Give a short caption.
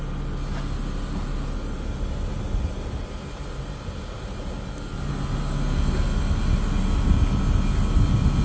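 The two condenser fans of a Cooper & Hunter mini split outdoor unit running steadily, a hum with a rush of moving air, now working on a newly replaced fan control board.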